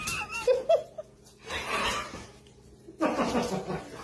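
A person laughing in breathy bursts, with a brief high wavering squeal at the start.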